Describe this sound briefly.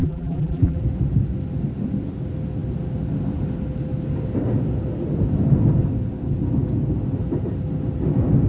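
Cabin noise inside a Taiwan Railway EMU900 electric multiple unit running at speed: a steady low rumble of wheels on rail with irregular clatter over the track, under a thin steady hum.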